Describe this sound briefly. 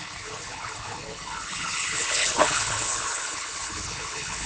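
Marinated chicken pieces sizzling in oil on a hot tawa over high heat, the sizzle swelling each time another piece is laid down.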